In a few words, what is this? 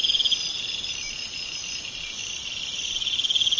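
insects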